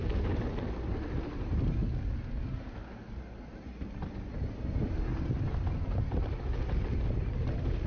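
Mountain bike riding down a dirt trail: wind rushing over the camera's microphone and knobby tyres rolling over dirt, with scattered clicks and knocks from the bike, easing a little about two and a half seconds in.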